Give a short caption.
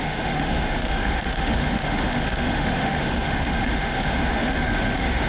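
Off-road vehicle driving through a shallow stream: a steady low rumble under an even hiss of moving water, with scattered sharp ticks of splashing spray.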